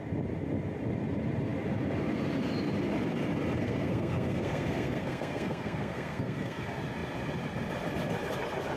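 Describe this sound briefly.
Freight train passing close by behind an electric locomotive: the rumble builds and peaks as the locomotive goes past.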